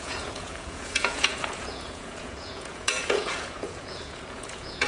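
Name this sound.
stirring ladle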